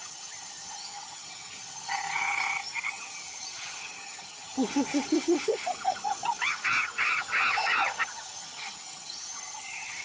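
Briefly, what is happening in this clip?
Forest ambience with a steady high insect drone.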